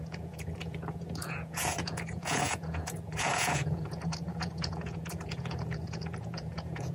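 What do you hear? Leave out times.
Close-up eating sounds: a person chewing and slurping spicy instant ramyeon noodles, with several short, louder slurps standing out, over a faint steady low hum.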